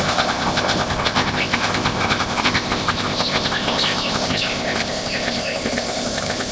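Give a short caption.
Ride-on live-steam model locomotive running across a bridge, with steam hissing and wheels clicking on the track.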